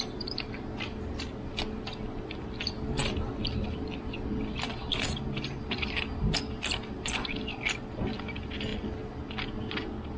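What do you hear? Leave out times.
Plastic packaging being handled.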